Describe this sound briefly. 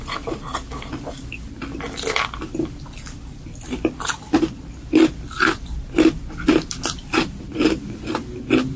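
A person eating a crunchy snack.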